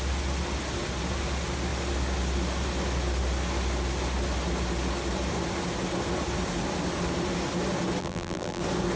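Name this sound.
thunderstorm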